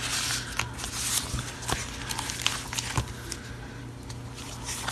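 Sticker sheets and sticker-book pages being handled: light paper rustling with a few short ticks and taps, over a steady low hum.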